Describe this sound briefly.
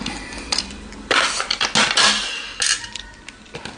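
Light clicks and small clatter of a precision screwdriver working the small screws out of the plastic housing of a BMW E90 iDrive controller.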